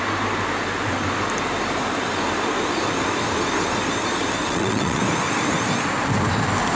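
A train approaching along the track: a steady running noise that grows a little louder from about four and a half seconds in, with a thin high whine.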